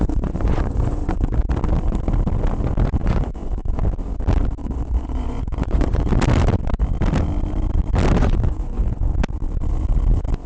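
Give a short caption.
Off-road motorcycle engine running while riding a rough gravel track, recorded very loud on the bike's camera, with frequent sharp knocks and thumps.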